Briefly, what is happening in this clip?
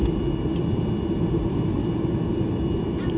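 Cabin noise of a Ryanair Boeing 737's CFM56 jet engines running at taxi power, heard from a window seat inside the cabin: a steady low drone with a thin, steady high whine over it.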